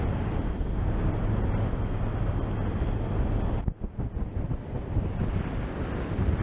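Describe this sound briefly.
Triumph Street Triple's inline three-cylinder engine running at road speed, mixed with heavy wind rush on the helmet-mounted microphone.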